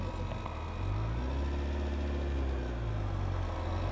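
Honda Fireblade's inline-four engine under way. Its note climbs about a second in, holds, then dips briefly around three seconds in and climbs again.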